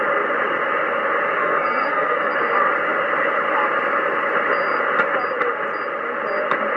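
Shortwave receiver in upper sideband hissing steadily with band noise, with no voice on the frequency between transmissions. A few faint clicks come in the second half.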